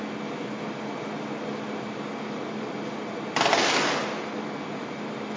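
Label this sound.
adhesive tape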